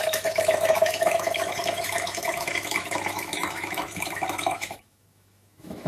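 Lemonade pouring in a steady stream from a Tupperware thermos flask into a drinking glass, stopping suddenly about four and a half seconds in. Near the end there are two short knocks, the second with a low thud.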